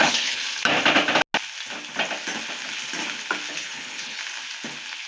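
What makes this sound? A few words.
frying food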